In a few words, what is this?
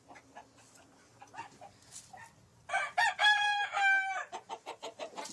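rooster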